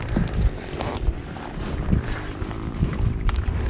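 Dirt bike engine idling with a low, steady rumble, under scattered light clicks and knocks.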